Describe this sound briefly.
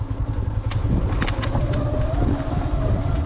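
Motorcycle engine running steadily in a low throb while riding over a rough, stony track, with occasional clatter and knocks.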